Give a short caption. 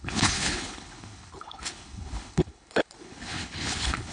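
Fly line being stripped in by hand through the rod guides and gloved fingers during a fly-fishing retrieve.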